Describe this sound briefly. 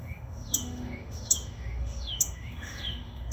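Small songbirds chirping.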